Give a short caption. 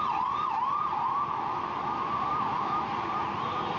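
Passenger train hauled by a WAP-7 electric locomotive approaching with a low rumble that grows louder.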